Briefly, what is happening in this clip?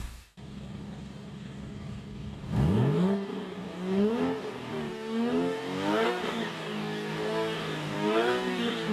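Porsche flat-six with a Soul Performance exhaust, valves closed, revved while standing still.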